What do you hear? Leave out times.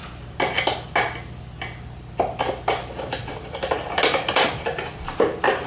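Screwdriver turning out the top screws of a vintage Evinrude 3 HP outboard's metal engine cover: irregular metallic clicks and scrapes.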